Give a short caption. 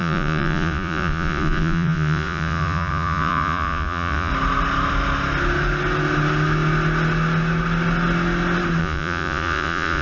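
Spec Racer Ford's four-cylinder engine running hard in a race, over loud wind and road noise.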